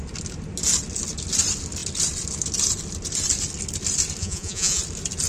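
Snail shells clattering and rustling as a hand rakes through a heap of snails, in irregular bursts one or two times a second, over a low steady background noise.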